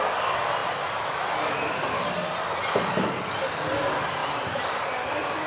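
Several 1:10 electric off-road RC buggies racing, their brushless motors whining up and down in pitch over a steady hiss, in a large indoor hall. A sharp knock sounds about two and a half seconds in.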